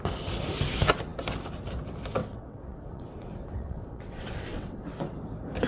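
Handling noises of a plastic takeout sushi tray and wooden chopsticks: rustling with sharp clacks, the loudest about a second in, and another rustle near the end.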